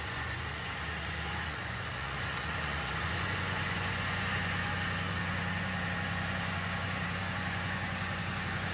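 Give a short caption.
Buick 430 cubic-inch V8 idling steadily and running smoothly.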